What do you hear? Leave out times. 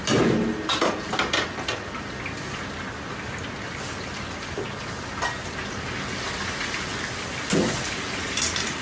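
Batter-coated chicken deep-frying in hot oil, a steady crackling hiss. Sharp metal clanks of kitchen utensils cut through it.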